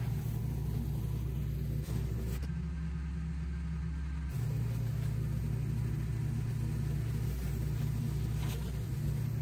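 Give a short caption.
Commercial pressure washer's gas engine running steadily, a deep even hum, with the hiss of high-pressure water on concrete.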